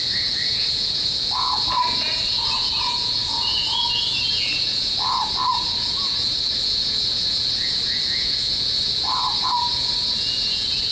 Hualong Ln., Yuchi Township南投縣 - Bird calls and Cicadas cry
Bird calls and Cicadas cry, Frog sounds
Zoom H2n MS+XY
Nantou County, Yuchi Township, 華龍巷43號